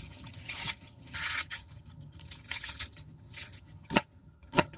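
Plastic food packaging rustling and being torn open, followed by two sharp clicks near the end.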